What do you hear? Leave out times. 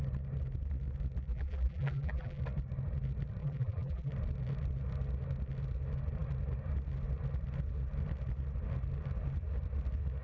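Wind buffeting the microphone of a camera mounted on a bicycle riding at speed: a loud, steady low rumble.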